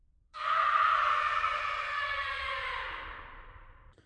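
A long scream, starting suddenly about half a second in, sliding slowly down in pitch and fading away over about three seconds.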